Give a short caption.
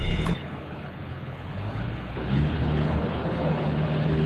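Heli 7-ton forklift's Isuzu 6BG1 six-cylinder diesel engine running.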